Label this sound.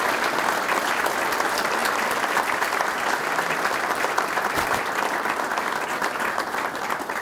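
audience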